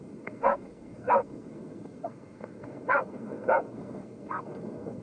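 Canine yips: five short, sharp calls at uneven spacing.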